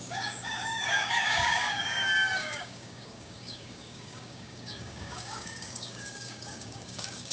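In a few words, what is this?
rooster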